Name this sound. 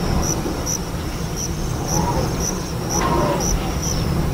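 insects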